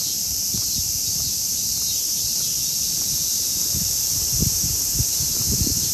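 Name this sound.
cicada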